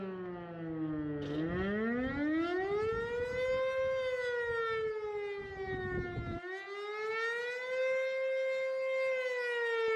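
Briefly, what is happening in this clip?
American Signal Corporation OM-102 electromechanical outdoor warning siren sounding.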